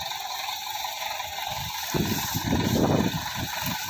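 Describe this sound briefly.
Hindustan HWD50 tractor engine running at low revs.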